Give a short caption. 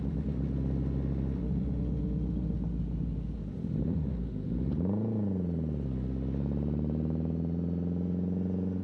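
2016 Suzuki Hayabusa's 1340 cc inline-four running through its twin mufflers with a deep note.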